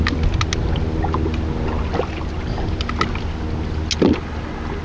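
Steady low hum of a boat's motor, with scattered small metallic clicks and knocks as pliers work the hook out of a bass's mouth; the sharpest knock comes about four seconds in.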